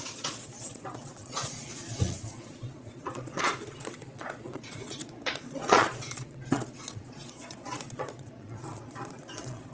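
Plastic shrink wrap being slit and pulled off a cardboard trading-card box, with crinkling and scattered light taps and scrapes as the box is handled and opened. A few louder strokes stand out.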